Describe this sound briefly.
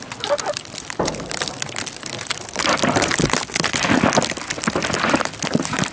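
Footsteps crunching through snow.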